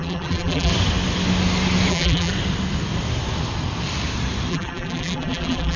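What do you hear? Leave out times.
Road traffic.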